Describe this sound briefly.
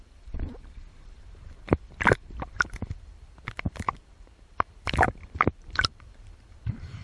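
Water sloshing and bubbling around a GoPro in its waterproof housing as a swimmer moves through shallow water: irregular sharp splashes and bubble pops over a low rumble.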